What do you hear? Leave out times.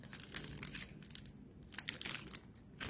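Clear plastic brush sleeves crinkling and rustling under rubber-gloved fingers as makeup brushes are worked out of them, in irregular bursts with short pauses between.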